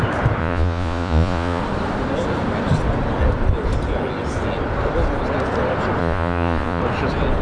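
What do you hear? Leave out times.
Busy city street sound.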